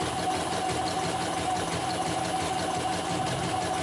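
Portable computerized embroidery machine stitching a design, its needle running in a steady, rapid, even rhythm. It is running smoothly after servicing.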